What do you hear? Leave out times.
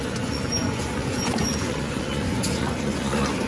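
Steady low rumble of road traffic, with a few sharp clinks of a metal ladle against a large steel pot.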